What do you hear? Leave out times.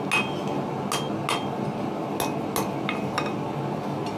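Hand hammer striking hot mild steel on a small 30 kg Acciaio anvil.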